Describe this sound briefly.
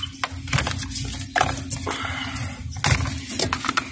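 Plastic wiring-harness connectors being unlatched and pulled from the under-dash fuse box.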